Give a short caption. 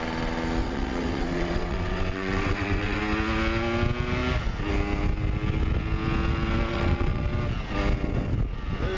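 Yamaha RX-King's 135cc two-stroke single-cylinder engine under way.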